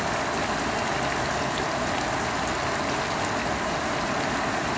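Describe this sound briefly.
Steady rain falling onto standing water, the drops splashing on its surface in an even, unbroken hiss.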